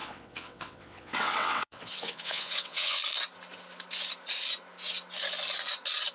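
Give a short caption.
Steel trowel scraping and smoothing wet concrete in a wooden form, in repeated rasping strokes.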